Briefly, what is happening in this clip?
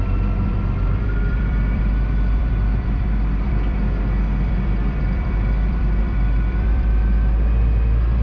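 Massey Ferguson 7718S tractor's six-cylinder diesel engine running steadily, heard from inside the cab as a deep drone. Over it runs a whine that rises in pitch in steps and dips back.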